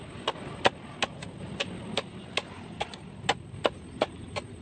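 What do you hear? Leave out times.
A blade chopping wood.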